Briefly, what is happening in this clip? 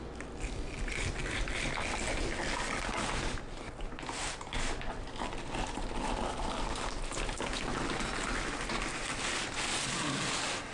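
Newspaper crinkling and rustling under hands skinning a burbot, with wet tearing as the slimy skin is pulled back off the body with pliers.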